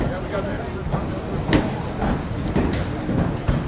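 Indistinct voices of players and onlookers over a steady low rumble, with a couple of sharp knocks, the loudest a little under two seconds in.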